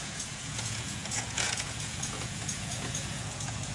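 Mercedes-Benz W124's 5.0-litre V8 idling with a steady low rumble.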